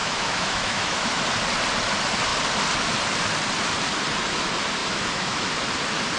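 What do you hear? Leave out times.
Shallow spring-fed stream rushing over rocks.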